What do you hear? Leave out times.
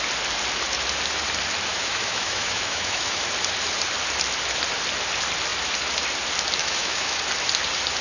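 Steady medium rainfall: an even hiss of rain with many small drop ticks.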